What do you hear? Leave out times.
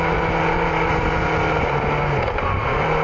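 BMW S1000RR inline-four engine at track speed, its pitch sliding down.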